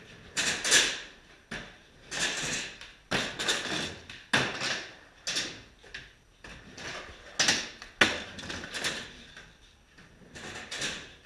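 Skateboard rolling on plywood ramps, with wheels rumbling across the wood and sharp clacks as the board and trucks hit the ramps and coping. The sound comes in about a dozen loud surges, roughly one a second.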